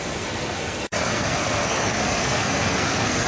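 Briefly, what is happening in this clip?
A waterfall's rushing water.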